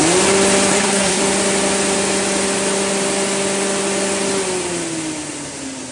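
Electric cattle-feed hammer mill, run with its front cover open. Its rotor and hammers spin up within a fraction of a second, then run steadily with a hum and a strong rush of air. A little over four seconds in, the pitch slides down and the sound fades as the rotor winds down.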